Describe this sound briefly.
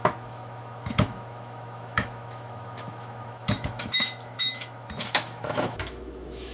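Kitchen tap running into a glass bowl of raw chicken pieces in a stainless steel sink.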